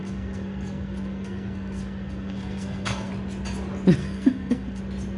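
African grey parrot making three short low calls in quick succession about three and a half seconds in, the first falling in pitch, over a steady low hum.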